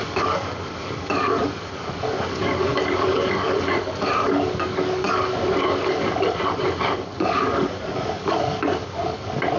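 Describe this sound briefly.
A spatula scrapes and stirs a thick onion-tomato-spice masala in a non-stick kadhai, the masala sizzling over the gas flame, with frequent small knocks of the spatula against the pan.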